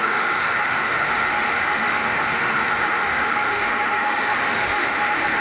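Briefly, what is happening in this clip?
Steady hiss of water spray washing a tack truck's tank and fittings, rinsing off tack loosened by asphalt solvent, over a running engine's steady hum.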